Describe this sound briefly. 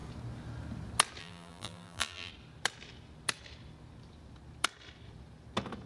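Wooden contact-printing frame being opened by hand.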